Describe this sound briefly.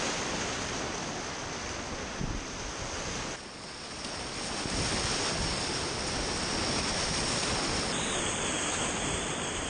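Whitewater rapids rushing loudly around a kayak in the current, a steady dense wash of churning water with splashing close to the microphone.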